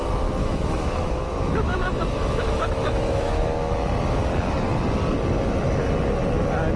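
Motorcycle engine running hard at speed, holding a high, steady note that climbs slightly, with heavy wind rumble on the microphone.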